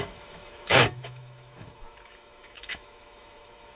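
Cordless drill working a bolt on a steel lift-mounting bracket in short bursts, with metal clatter, the loudest about a second in. A brief low hum follows, then two faint clicks.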